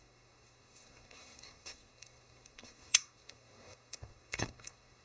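Spring-loaded solder sucker (desoldering pump) worked against a soldering iron on a circuit board joint: scattered light clicks and scrapes, then one sharp snap a little past three seconds in as the plunger fires to pull up the molten solder. More clicks and scraping follow about four and a half seconds in as the pump is handled.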